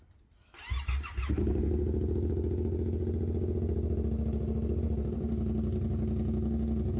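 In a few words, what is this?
motorcycle engine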